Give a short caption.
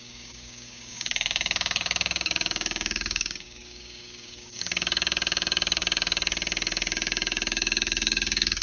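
Pneumatic hand-engraving handpiece (air graver) hammering its graver into a polished metal car door handle as it cuts the engraved lines.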